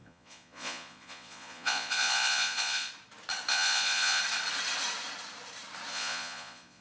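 Stainless steel pot and lid handled on a gas stove's grate: metal scraping and clattering with a ringing edge. A few knocks come first, then a loud stretch of several seconds with a short break in the middle.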